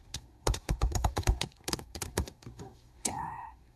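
Typing on a computer keyboard: a quick run of keystrokes as a password is entered, followed near the end by a brief tone.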